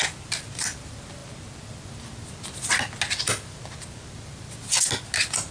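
Oracle cards being slid off the front of a large deck and moved to the back one at a time: three short clusters of faint papery swishes and taps, roughly every two and a half seconds.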